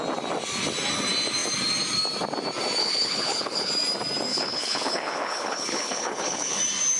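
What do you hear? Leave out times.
Eurocopter Tiger attack helicopter on the ground with its rotors turning: its twin MTR390 turboshaft engines give a high whine that rises steadily in pitch over the rushing of the rotor, spooling up for take-off.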